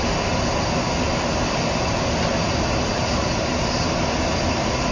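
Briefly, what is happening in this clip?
Steady flight-deck noise of a Boeing 737-800 in flight.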